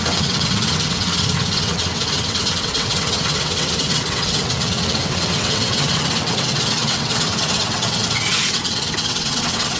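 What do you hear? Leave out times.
Steady noise of machine-shop machinery running, a constant mechanical hiss and rumble with no pauses.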